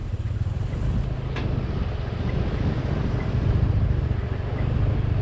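Motorcycle engine running steadily at low speed as a low rumble while riding a rough dirt track. There is a brief click a little under one and a half seconds in.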